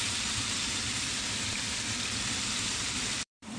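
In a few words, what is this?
frying chicken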